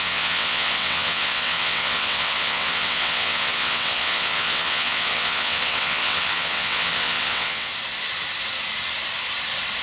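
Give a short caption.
HO scale model freight trains running past on the track: a steady hiss of wheels rolling on rail and the locomotive motors.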